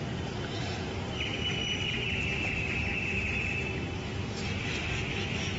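A high, rapidly pulsing animal trill lasting about two and a half seconds, falling slightly in pitch, then a fainter, buzzier trill near the end, over a steady low background hum.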